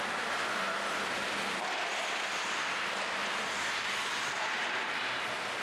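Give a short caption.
Indoor ice rink ambience: a steady hum under a wash of noise, with skates scraping on the ice.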